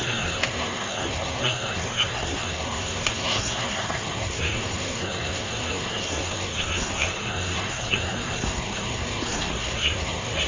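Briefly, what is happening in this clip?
Insects trilling steadily in a high, fast-pulsing drone.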